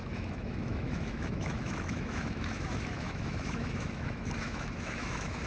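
Wind buffeting the microphone and water lapping and splashing around a small boat, a steady low rumble with light crackling splashes, under a faint steady hum.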